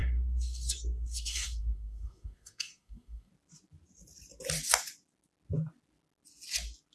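Steel scissors snipping through shiny green paper, about six short crisp cuts with a pause in the middle. A low rumble of hand handling sits under the first two cuts.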